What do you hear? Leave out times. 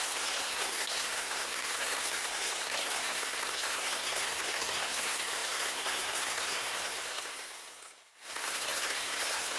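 Steady rain falling on a surface, with scattered sharper drop ticks. It is a short recording looped.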